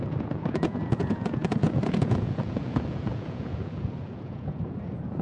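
Fireworks bursting: a rapid run of sharp bangs and crackles over the first couple of seconds, thinning out into a fading rumble with only a few scattered pops.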